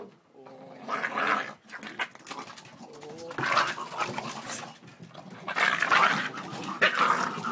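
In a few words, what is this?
dog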